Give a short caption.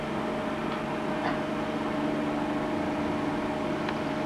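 Steady background hum and hiss with a faint constant tone, and a couple of faint clicks; no voice.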